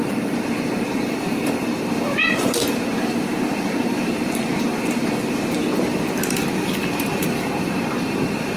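A Ragdoll kitten gives one short, high-pitched mew about two seconds in, followed at once by a sharp click, over a steady low hum.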